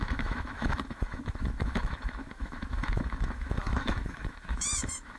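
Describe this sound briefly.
A player's footsteps and gear rustling close on a body-worn camera microphone: irregular heavy thumps and handling noise while moving across snow.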